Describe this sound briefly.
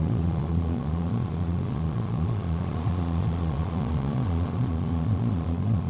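Experimental ambient soundtrack: a dense, steady low drone of several held tones over a rumbling haze.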